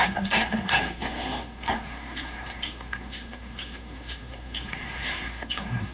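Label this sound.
clicks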